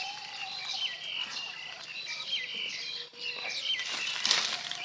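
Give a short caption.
Small birds chirping and twittering.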